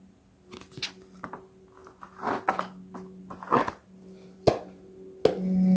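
Tarot cards being handled at a table: scattered soft rustles and taps as a card is laid down and the deck is picked up, with one sharp tap about four and a half seconds in. A faint steady low tone runs underneath and grows louder near the end.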